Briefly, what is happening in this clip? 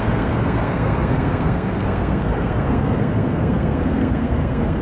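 Outdoor rumble of distant road traffic and wind on the microphone.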